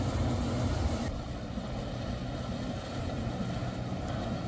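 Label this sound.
motorboat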